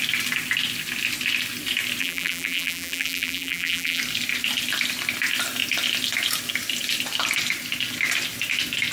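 Butter sauce sizzling in a cast-iron skillet, a steady run of small crackles as the salmon finishes pan-searing.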